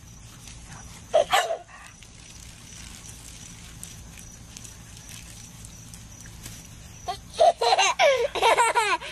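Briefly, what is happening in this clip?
A collie-type dog barking in short, sharp bursts while it snaps at a garden hose's spray.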